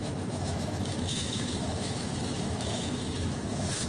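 Lye (sodium hydroxide) granules sprinkled from a plastic pitcher onto frozen milk cubes in a plastic mixing cup: a dry, hissing trickle starting about a second in and lasting about a second and a half, with a light knock near the end.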